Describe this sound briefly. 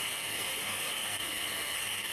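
Butane gas soldering iron hissing steadily while it is held on a joint to melt the solder.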